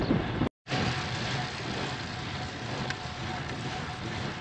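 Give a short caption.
Wind rushing over the microphone of a GoPro action camera riding on a moving road bike, mixed with tyre and road noise.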